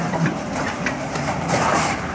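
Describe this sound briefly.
Komatsu hydraulic excavator's diesel engine running with a steady hydraulic whine as its grapple picks scrap metal off a trailer. Several sharp metal clanks and crashes come from the scrap.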